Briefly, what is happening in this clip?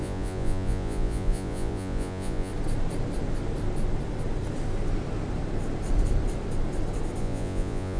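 Graphite pencil shading on drawing paper: a continuous scratchy rasp of quick short strokes.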